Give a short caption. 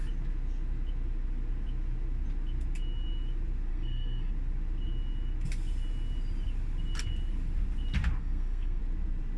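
A city bus under way: a steady low engine and road rumble.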